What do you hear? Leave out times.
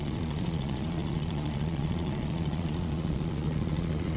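Stothert and Pitt steam crane's engine running on compressed air as the crane is slewed round, a steady mechanical running with an even, regular beat.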